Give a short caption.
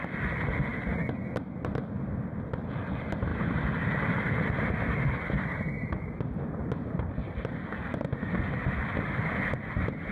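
Fireworks display: aerial shells bursting one after another, many sharp bangs in quick succession over a continuous rumble of reports.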